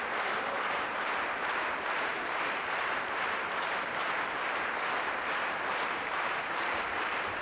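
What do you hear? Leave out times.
Theatre audience clapping in unison.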